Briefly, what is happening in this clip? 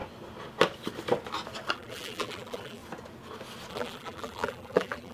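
A small cardboard game box being opened and its black plastic case slid out onto a wooden table: scattered taps, clicks and scrapes of cardboard and plastic.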